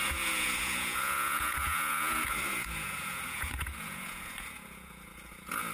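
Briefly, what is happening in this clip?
Suzuki 250 motocross bike engine heard close up while riding a dirt track, its pitch climbing and falling over and over as the rider opens and closes the throttle and shifts.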